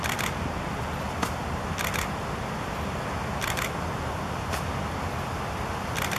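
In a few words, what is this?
camera shutter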